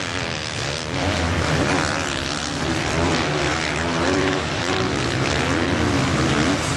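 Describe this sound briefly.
Motocross bikes racing on a sand track, engines revving hard and easing off again and again as riders go through corners and over jumps, the pitch rising and falling throughout.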